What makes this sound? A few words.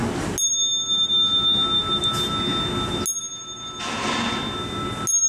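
hand bell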